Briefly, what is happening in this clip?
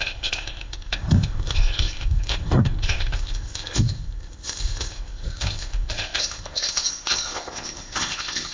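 Steel lifting chains and come-along hooks rattling and clinking as they are handled and hooked onto a diesel cylinder head, with many sharp metallic clinks and low handling bumps.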